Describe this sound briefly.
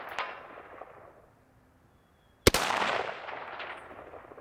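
Romanian WASR-10 UF underfolder AK rifle in 7.62×39 firing slow, single aimed shots.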